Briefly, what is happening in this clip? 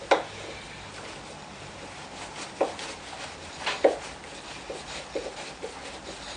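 Hand screwdriver turning a screw in the corner of a machinist vise's plywood base.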